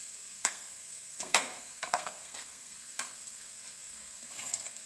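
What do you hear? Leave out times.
Vegetables frying in a metal kadai on a gas stove: a steady sizzle.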